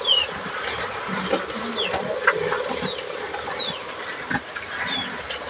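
Cattle munching and tearing cut grass at a feeding trough, with scattered low crunching and rustling. Behind it a bird repeats a short falling whistle about once a second.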